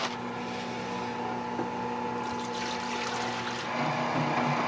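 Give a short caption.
Electric udon dough mixer running with a steady motor hum while liquid is poured in onto the flour with a rushing splash.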